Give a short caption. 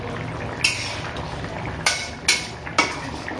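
Metal spatula and aluminium lid clanking and scraping against an aluminium kadai of simmering fish curry: a string of sharp, irregular clanks over a steady low hum.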